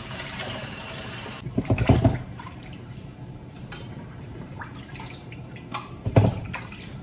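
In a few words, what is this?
faucet water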